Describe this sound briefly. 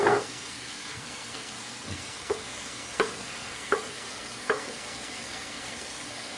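Ribeye steak sizzling steadily in a frying pan, with a few light taps.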